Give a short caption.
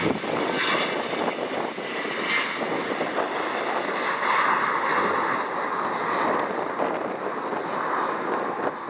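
A Dassault Falcon 50EX's three AlliedSignal TFE731-40 turbofans spooling up for takeoff: a whine rising in pitch over a growing roar.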